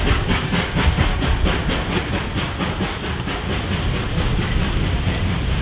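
Steam locomotive chuffing as it pulls a train away, its exhaust beats coming about five or six a second and fading as it recedes. About three seconds in, a sudden change to a steadier low rumble and hiss of steam.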